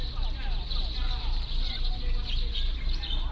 Small village, Birds singing, Crowing sound, Dogs barking, A group of elderly tourists